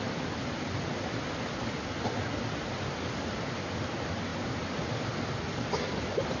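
Steady rushing of flowing stream water, with a couple of faint brief sounds about one and a half and five and a half seconds in.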